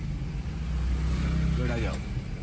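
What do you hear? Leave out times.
Low, steady engine and road rumble inside the cabin of a Maruti Suzuki A-Star driving slowly.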